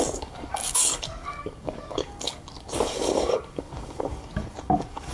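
A person slurping up a forkful of soupy egg noodles, with the loudest slurp about half a second in, then chewing with wet mouth sounds. A soft rustle, likely a tissue, comes near the end.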